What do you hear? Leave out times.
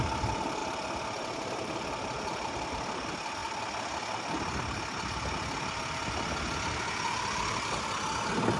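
Truck engine idling steadily, with a few faint shifts in pitch.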